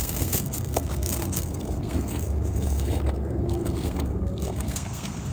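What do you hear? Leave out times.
Lion cub rubbing against a camera on the ground: its fur brushing and scraping over the microphone.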